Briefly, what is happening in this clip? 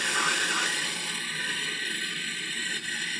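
Handheld gas torch on a disposable cylinder burning with a steady hiss while brazing a joint on refrigerator copper tubing.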